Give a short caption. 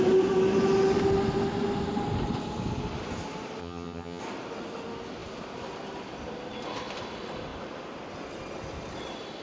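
Electric train pulling out and accelerating: the rumble of its wheels, with a motor whine that rises steadily in pitch.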